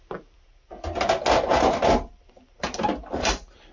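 Metal top cover of a Dell PowerEdge R730 server being set on the chassis and slid shut: rattling metal scrapes with a sharp clack about two seconds in and another near the end.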